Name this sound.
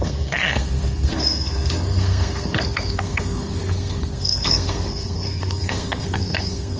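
ambience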